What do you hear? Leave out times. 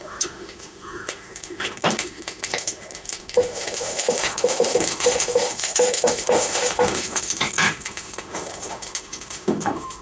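Oil sizzling in a hot nonstick pan as it is spread to grease the pan for dosa, with the clicks and scrapes of a steel spoon against the pan.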